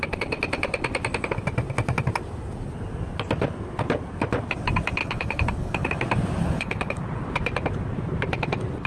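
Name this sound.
wood chisel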